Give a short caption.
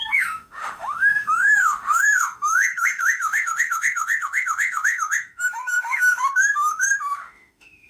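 Caged songbird singing loud whistled phrases.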